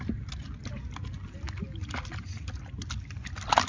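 Wet sloshing and light splashing of shallow muddy water, with scattered sharp wet clicks and a louder splash just before the end.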